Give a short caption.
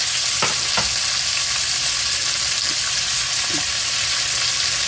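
Onions frying in hot oil with whole spices.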